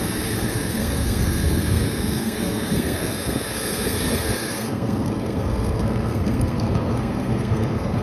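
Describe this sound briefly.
Garden hose spray nozzle spraying water onto an air-conditioner condenser coil to rinse out the dirt before cleaner is applied, a steady hiss and splash over a low rumble.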